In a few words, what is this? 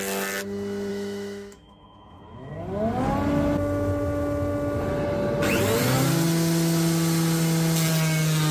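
wood planer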